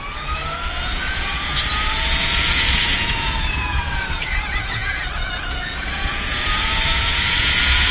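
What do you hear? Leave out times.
Electric go-karts lapping an indoor track.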